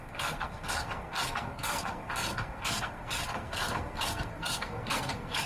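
Hand ratchet wrench clicking in repeated quick strokes, about three a second, tightening the bolts of a motorcycle skid plate.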